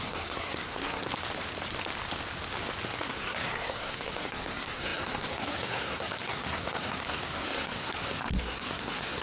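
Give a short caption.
Steady rain pattering on a tarp shelter.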